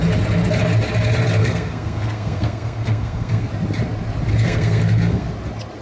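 An engine running steadily with a low hum, with two swells of rushing noise, then dying down near the end.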